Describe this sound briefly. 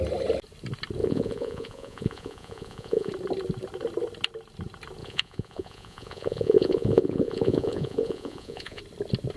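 Underwater sound picked up by a diving camera.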